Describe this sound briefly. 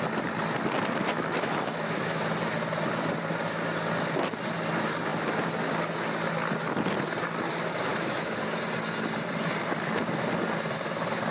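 Sikorsky CH-53 heavy-lift helicopter running loud and steady, its rotor and turbine engines making a continuous roar with a steady high whine above it.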